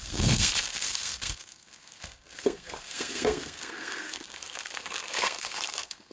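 Plastic packaging wrap and a zip bag crinkling as they are handled, with a louder rustle and bump about half a second in and a couple of sharp clicks near the middle.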